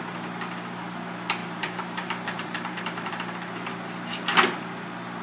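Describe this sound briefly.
Surf clam shells clacking against a metal tray and a knife clicking and scraping on a clam's shell as it is pried open.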